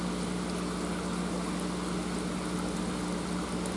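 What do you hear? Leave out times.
Tank water pump or aerator running steadily: a constant low hum under the even rush of moving water.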